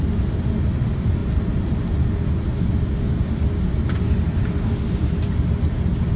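Steady low rumble inside the cabin of an Airbus A380 taxiing after landing, with a few faint clicks in the second half.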